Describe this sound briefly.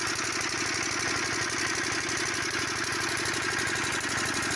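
Comet 5 HP single-cylinder diesel pumpset engine being hand-cranked.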